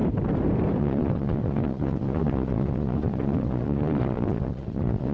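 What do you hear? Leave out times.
Wind buffeting the microphone.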